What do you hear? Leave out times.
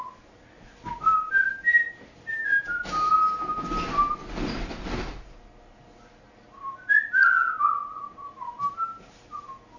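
A person whistling a wandering tune in short notes, now rising, now falling.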